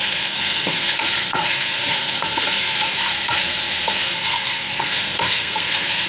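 Chopped vegetables sizzling in a non-stick frying pan while a spatula stirs them together with sauces and spices. There are scattered clicks and taps as the spatula knocks against the pan.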